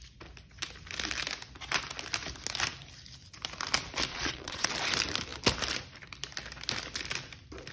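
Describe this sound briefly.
Clear self-seal plastic bag crinkling and rustling irregularly as a boxed smartwatch, a strap pack, a card and wrapped candies are slipped into it and pressed flat.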